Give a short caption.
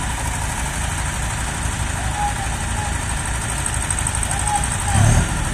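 Massey Ferguson 5435 tractor's diesel engine straining with a loaded manure trailer in deep mud.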